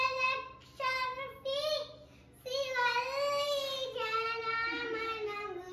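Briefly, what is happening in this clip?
A child singing without accompaniment in a high voice, holding long notes.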